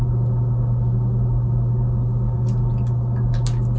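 A steady low hum throughout, with a few soft clicks near the end as small makeup items are handled.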